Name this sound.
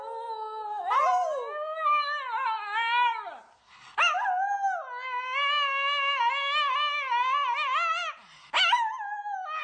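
dog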